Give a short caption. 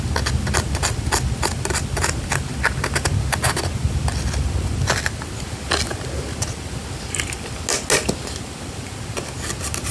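Wooden stick scratching pressed eyeshadow powder out of a makeup palette.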